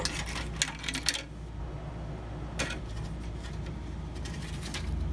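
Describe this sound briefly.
Plastic power-switch assembly clicking and rattling against a steel desktop computer chassis as its side clips are squeezed and it is pulled free.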